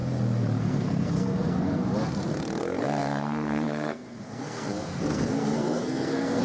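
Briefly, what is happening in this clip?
Off-road enduro motorcycle engines revving up and dropping back again and again, several bikes in turn.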